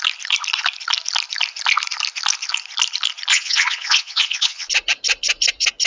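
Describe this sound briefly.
High-pitched animal chattering.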